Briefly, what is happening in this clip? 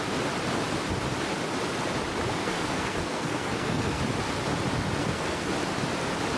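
Waterfall rushing: a steady, even wash of falling-water noise that holds level throughout.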